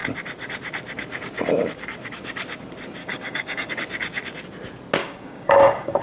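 Parmesan cheese being grated on a handheld rasp grater: soft, quick, even scraping strokes, about nine a second, that stop about four and a half seconds in. A sharp click follows, then a louder knock about a second later, the loudest sound here.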